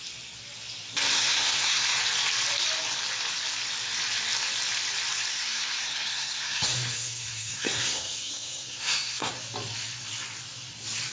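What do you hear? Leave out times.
Beef pieces sizzling in hot oil in a large aluminium pot.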